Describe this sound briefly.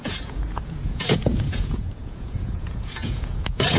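A steel digging tool scraping and scooping sand from under a concrete sidewalk slab: a quick, irregular run of gritty scrapes and knocks.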